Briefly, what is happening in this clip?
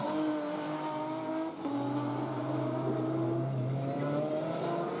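Rallycross cars racing, their engines revving up and down through the gears as they accelerate and slow for corners, with tyre noise on the loose surface.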